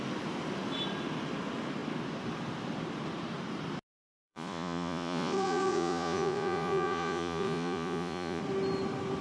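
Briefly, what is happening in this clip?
Busy city street traffic, mostly motorbikes with some cars, a steady rumble of engines and tyres with a few short horn beeps.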